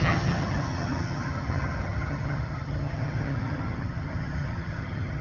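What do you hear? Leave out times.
A Bombardier Flexity 2 light-rail tram runs past on street track, a low rumble of wheels on rail with a faint high whine.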